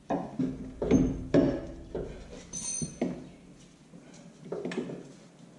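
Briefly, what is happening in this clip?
Irregular metal clanks and knocks as a Subaru Forester's front hub and brake disc are lifted and worked onto the splined end of a new CV drive shaft.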